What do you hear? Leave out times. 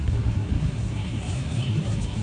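Birds chirping in woodland over a steady low rumble.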